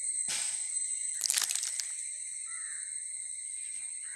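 A crow cawing twice, harsh and short, the second caw louder, over a steady high-pitched insect drone.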